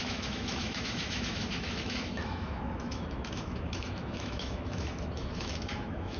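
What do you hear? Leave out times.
A cat chewing and crinkling an empty plastic churu treat wrapper.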